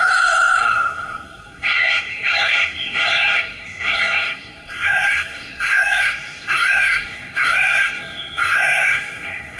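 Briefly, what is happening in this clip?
Indian peafowl (peacocks) calling.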